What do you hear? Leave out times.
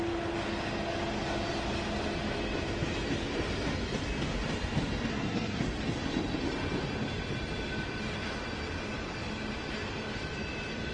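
Coal hopper cars of a long freight train rolling past on the rails: a steady rumble and rattle of wheels on track, with thin ringing tones drifting in and out.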